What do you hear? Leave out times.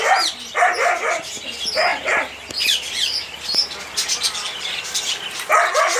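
A dog barking in short runs.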